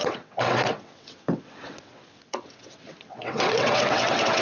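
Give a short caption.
Sewing machine with a walking foot stitching steadily through the layers of a quilt, in a rapid even run of stitches.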